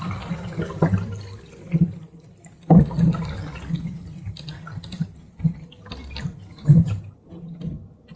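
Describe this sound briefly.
Water gurgling and splashing along a 1965 Sunfish sailboat's hull and rudder as it sails, with irregular slaps of small waves against the hull.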